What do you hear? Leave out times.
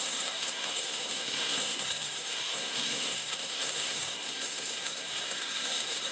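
1980s Gorenje M202 electric hand mixer running steadily, its twin beaters whipping cream in a glass bowl: a constant motor whine over a noisy hiss with a fine, fast ticking rattle.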